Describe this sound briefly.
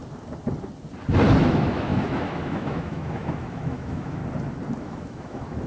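Thunderstorm in the forest: steady rain falling.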